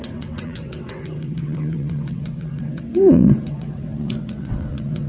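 Fingernails being tapped, making light irregular clicks, several a second at first and then sparser, to hear by their sound whether the nails are dry yet. A brief voiced sound falling in pitch comes about three seconds in, over a faint steady hum.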